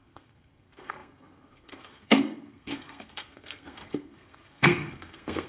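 Footsteps on a hard floor, a run of uneven knocks with two louder steps about two and four and a half seconds in.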